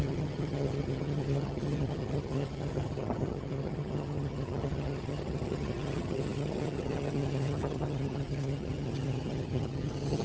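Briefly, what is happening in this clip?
Motorboat engine running steadily under way, with wind and water rushing past.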